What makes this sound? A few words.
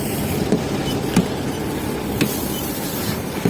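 paint thickness gauge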